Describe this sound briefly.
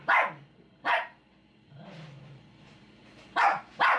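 Dog barking.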